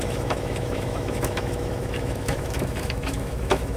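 Anchor windlass hauling in anchor chain: the links clank irregularly as they come aboard and drop into the chain locker, over a steady low mechanical drone.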